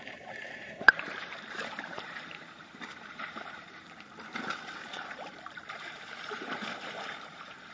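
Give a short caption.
Water sloshing and gurgling against a moving action camera underwater, heard muffled.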